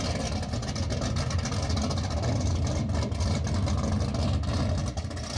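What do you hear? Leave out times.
Apache 41 powerboat's inboard engines running at low speed, a deep, steady engine sound with water churning at the stern as the boat manoeuvres slowly out of its berth.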